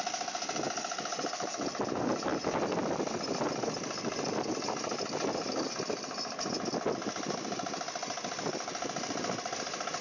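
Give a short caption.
Small engine of a walking hand tractor (kuliglig) running steadily and loudly under load as it plows through grassy soil.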